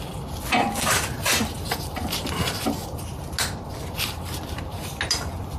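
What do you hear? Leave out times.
A metal spanner clinking and scraping against the 10 mm bolts of an automatic gearbox's oil pan, in scattered, irregular clicks and short rubs. The tool is slipping and being refitted on bolts half hidden behind the subframe.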